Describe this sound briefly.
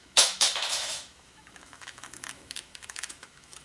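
LEGO brick-built T-5000 sniper rifle model being fired and worked by hand.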